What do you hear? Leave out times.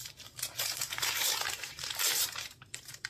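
Gift wrap being torn and crumpled by hand as a present is unwrapped: scattered rustles and crackles.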